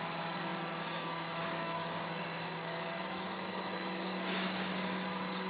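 LLDPE layflat pipe extrusion line running: a steady machine drone of electric motors and pinch-roller haul-off units, with a high, steady whine over it. A brief hiss about four and a half seconds in.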